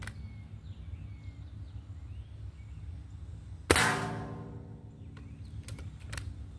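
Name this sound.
air rifle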